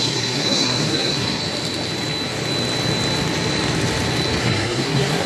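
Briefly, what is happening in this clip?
Bread crumb extrusion line running: the extruder and its screw conveyor motors make a steady machine noise with a constant high whine.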